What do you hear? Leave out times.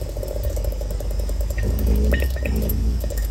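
Vodka poured from a metal measuring cup into a glass jar of chokecherries and sugar.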